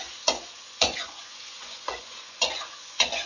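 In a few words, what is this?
stirring pan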